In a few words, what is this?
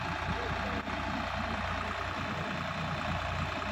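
tractor engine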